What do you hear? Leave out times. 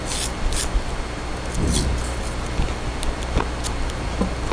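Masking tape being pulled off the roll and torn into short pieces: several brief, faint rips.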